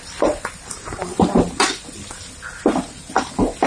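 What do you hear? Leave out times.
Metal spatula clanking and scraping against a wok while stir-frying rice and egg, in irregular knocks, some of them sharp and loud.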